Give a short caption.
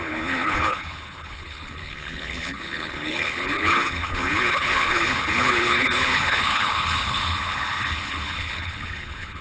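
Motocross dirt bike engine being ridden hard around a dirt track.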